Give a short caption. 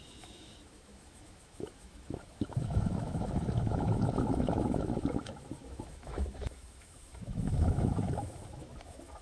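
Scuba diver breathing through a regulator, heard underwater: a short hiss on each inhalation and a rumbling rush of exhaled bubbles, four breaths.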